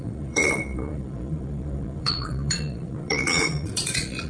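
Metal spoon clinking against a small glass jar as sauce is spooned into it: one sharp clink about half a second in, then a few lighter clinks, each ringing briefly.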